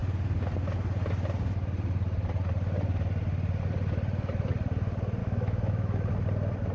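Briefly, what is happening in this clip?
Hymek-outline miniature railway locomotive's engine running steadily under power as the train travels, with a light clatter from the wheels on the track.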